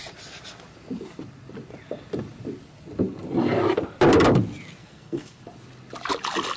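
Water splashing as a hooked smallmouth bass is scooped into a landing net about three and a half seconds in, the loudest sound, with scattered knocks and rubbing against the small metal boat's hull before and after.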